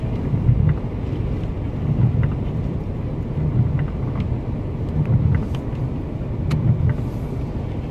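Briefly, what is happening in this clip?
Storm wind and sea heard from inside a parked car's cabin.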